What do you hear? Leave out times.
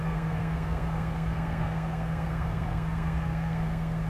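Steady low hum with a constant droning tone, under a faint wash of distant city traffic heard through a window.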